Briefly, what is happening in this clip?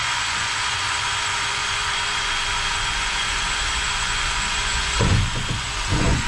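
Cordless drill running steadily with a 1/8-inch bit, boring a guide hole through the sheet-steel panel of a Ram ProMaster's sliding door.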